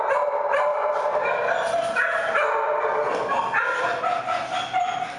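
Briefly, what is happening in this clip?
Dogs barking and yelping in high-pitched, drawn-out cries, almost without a break.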